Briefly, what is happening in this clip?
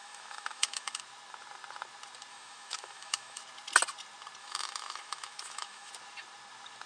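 Scattered light clicks, taps and rustles of hand work at a soldering bench: a wire picked up and a soldering iron taken up and set to a small circuit board.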